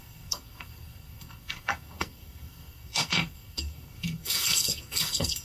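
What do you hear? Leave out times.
Small items being handled on a counter.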